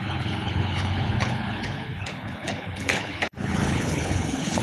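Street traffic noise: a steady low engine hum with a few light clicks, cutting out for an instant about three seconds in.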